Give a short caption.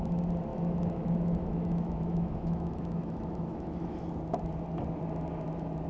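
Boat's outboard engine running steadily with a constant low hum while the boat is under way, with a low rumble of wind and water beneath it.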